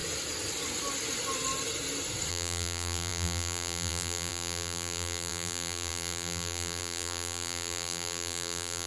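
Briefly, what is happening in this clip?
Steady hiss of rain and hail falling, with a few short low thumps.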